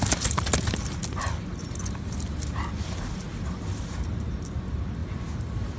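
Metal tags on a dog's collar jingling as the dog moves about carrying a toy, loudest and busiest in the first second, then lighter and scattered, over a steady low rumble.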